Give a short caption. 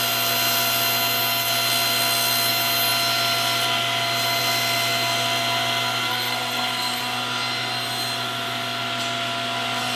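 Table saw running steadily with a constant hum while white wood trim molding is fed across the spinning blade, cutting away the molding's profile to rough out a coped joint.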